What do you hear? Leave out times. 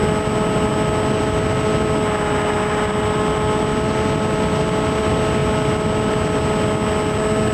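Small electric RC airplane's motor and propeller whining steadily, heard from a camera on board, with rushing air noise beneath.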